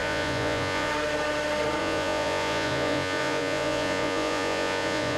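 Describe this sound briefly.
CNC router spindle running steadily, its round-nosed cutter carving a wooden board, with a set of steady whining tones.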